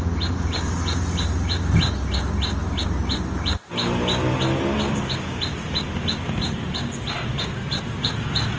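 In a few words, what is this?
bird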